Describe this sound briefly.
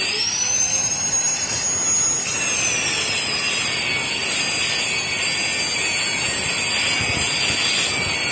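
Handheld electric angle grinder cutting into the steel shell of a hermetic refrigerator compressor: a loud, steady high-pitched whine with grinding hiss.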